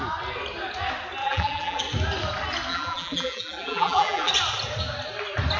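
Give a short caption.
A basketball being dribbled on a hardwood gym floor, a thud every so often, under players' and coaches' shouts echoing in a large sports hall.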